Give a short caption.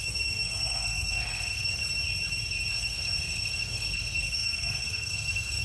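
Steady high-pitched insect drone.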